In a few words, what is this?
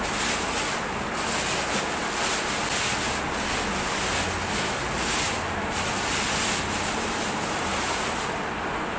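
packaging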